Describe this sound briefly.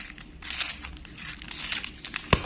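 Small plastic toy trains handled and pushed along a tabletop: irregular clicks and scrapes.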